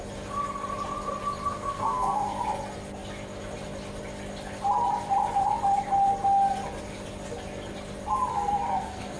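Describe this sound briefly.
Young Bangkok-type zebra dove (perkutut) cooing.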